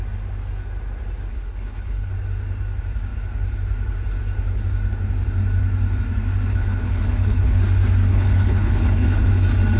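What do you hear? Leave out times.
VIA Rail GE P42DC diesel locomotive and its train approaching along the track.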